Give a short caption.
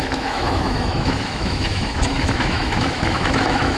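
Mountain bike rolling downhill on a loose gravel and dirt track: tyres crunching over stones, the bike rattling with scattered knocks over bumps, and wind rumbling on the camera microphone.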